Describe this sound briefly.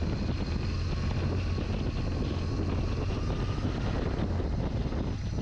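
BMW R 1200 GS boxer-twin engine running steadily as the motorcycle rides along a dirt track, a constant low engine drone mixed with road noise.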